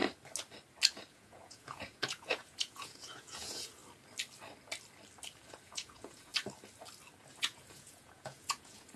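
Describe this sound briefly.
Close-miked eating sounds of rice with cauliflower and potato curry eaten by hand.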